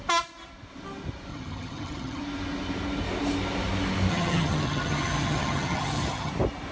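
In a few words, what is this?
diesel locomotive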